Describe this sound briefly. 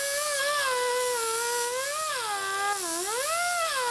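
Small right-angle die grinder with a medium-grit flap disc grinding the teeth of a steel kick-starter gear, deburring and rounding off their sharp edges. Its whine rises and falls in pitch as the disc is pressed onto each tooth and eased off.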